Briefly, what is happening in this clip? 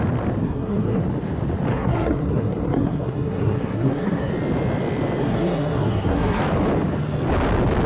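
Wind buffeting the microphone over a motorcycle engine running steadily at road speed, with the rumble of passing traffic.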